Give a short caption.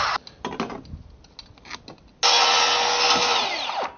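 Cordless rear-handle circular saw cutting a composite PVC deck board.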